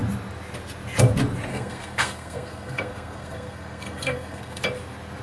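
Several faint metallic clicks and clinks, about one a second, as the steel workpiece and tooling on a stopped lathe are handled by hand.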